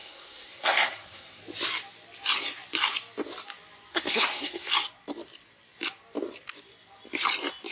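Long steel ladle scraping and knocking against the inside of a large aluminium cooking pot while stirring chunks of meat in masala, in about a dozen irregular strokes that start about half a second in.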